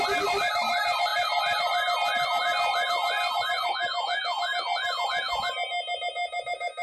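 Several NOAA weather radio receivers sounding their alert alarms at once for a Required Weekly Test: a siren-like warble sweeps up and down about twice a second over steady beeping tones. A low pulsing tone stops about half a second in, and the warble stops about five and a half seconds in, leaving the steady tones.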